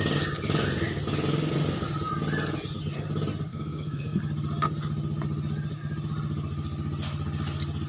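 A vehicle engine running steadily, with a few light metallic clicks of a screwdriver against a starter-motor housing.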